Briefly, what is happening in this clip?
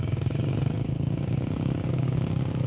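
Large coach's diesel engine running steadily under load as the bus crawls up a steep, rough dirt climb.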